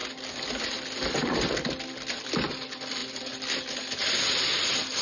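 Plastic toy parts and packaging being handled, crinkling and crunching, with a sharp snap about two and a half seconds in and a loud rustle lasting about a second near the end.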